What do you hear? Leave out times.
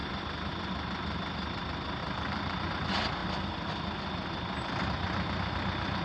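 A Deutz tractor's four-cylinder diesel engine running steadily.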